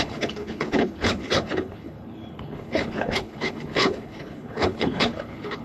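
Small metal hand scraper rasping along the wooden rabbet of an old window sash, clearing out old glazing putty, in quick repeated strokes about three a second, with a pause of about a second one and a half seconds in.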